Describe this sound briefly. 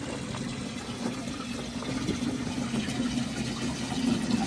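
Water running from a garden hose into a wooden cedar hot tub as it fills: a steady splashing hiss onto the wet wooden floor, with a low steady hum underneath.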